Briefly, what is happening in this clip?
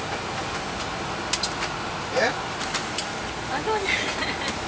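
Inside a 2002 MCI D4000 coach under way: the steady noise of its Detroit Diesel Series 60 engine and the road, with light clicks and rattles.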